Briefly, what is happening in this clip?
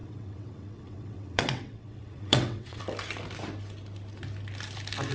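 Black plastic stencil film being peeled off a freshly painted sign, crinkling, with sharp clicks now and then.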